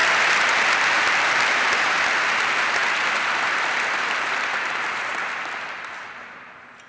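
Audience applauding in an auditorium. The applause holds steady, then dies away over the last couple of seconds.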